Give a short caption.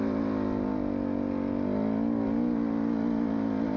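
Fuel-injected two-stroke enduro motorcycle (TBI) being ridden at steady throttle during its run-in. The engine note dips briefly several times as the throttle is rolled off and picked up again.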